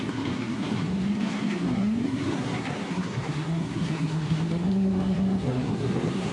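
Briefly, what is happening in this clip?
An off-road SUV's engine running hard, its pitch rising and falling as it revs, under a loud rushing hiss.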